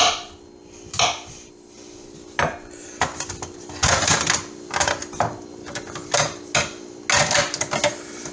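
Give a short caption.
Cucumber being cut and sliced.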